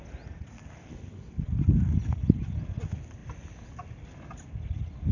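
A Bhagnari bull's hooves stepping and shuffling on dry dirt: two short spells of low thuds, about one and a half seconds in and again near the end, with one sharper knock.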